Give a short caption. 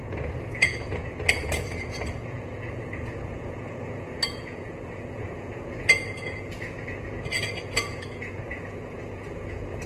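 A metal spoon clinking against a glass mixing bowl as a marinated whole chicken is turned in it.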